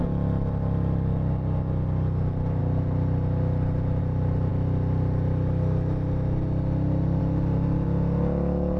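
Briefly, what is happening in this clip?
Harley-Davidson Road Glide ST's Milwaukee-Eight 117 V-twin running on the move.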